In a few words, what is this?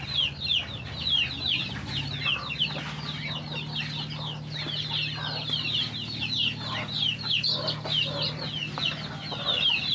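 chick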